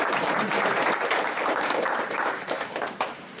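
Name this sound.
applause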